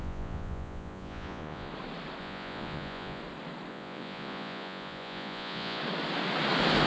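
Ocean surf washing on the beach, with wind buffeting the microphone. The deep wind rumble eases after about two seconds, and the rushing noise swells again near the end.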